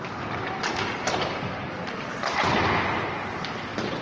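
Indoor ice hockey sounds: scattered sharp clacks and knocks of sticks and puck over steady rink noise, with a louder thud just under two and a half seconds in.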